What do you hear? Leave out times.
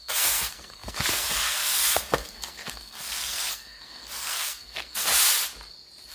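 Straw broom sweeping across a tatami mat.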